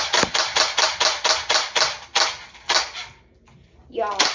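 Battery-powered gel blaster pistol firing on full auto, a fast even rattle of shots at about eight a second that stops about three seconds in. A brief voice sound follows near the end.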